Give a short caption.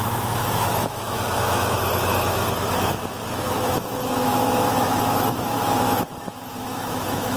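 Heavy truck engine droning steadily inside the cab at highway speed, with road noise.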